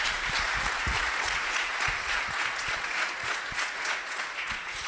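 Small audience applauding, a dense patter of clapping that dies away near the end.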